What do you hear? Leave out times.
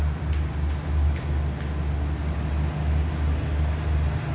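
State Railway of Thailand passenger train pulling out of the station, its carriages rolling past with a steady low rumble and a few clicks of wheels over rail joints.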